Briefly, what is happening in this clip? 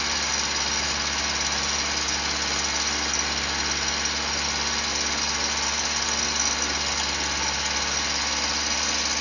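Milling machine running.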